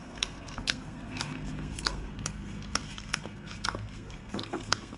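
Newborn Doberman puppies suckling at their mother's teats: a string of irregular soft clicks and smacks, several a second.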